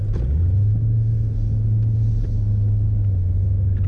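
Car engine droning steadily, heard from inside the cabin while driving; its low note rises a little about half a second in, then holds.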